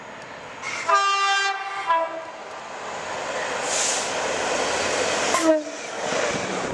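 Freight locomotive sounding its horn, a single blast of about a second starting a second in. This is followed by the steadily rising rumble of the locomotive and its container wagons running through the station at speed.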